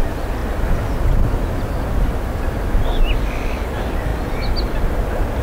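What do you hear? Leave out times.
Open-air reservoir ambience: a steady low rumble with scattered short bird chirps and calls over it.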